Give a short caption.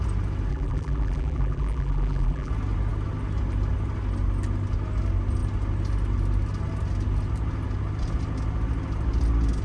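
Camper van driving, heard from inside the cab: a steady low engine and road rumble, with small rattles and clicks from loose items.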